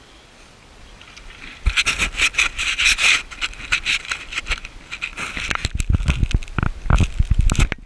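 Digging in rocky sand and stones: scraping, then a quick run of sharp knocks and clinks.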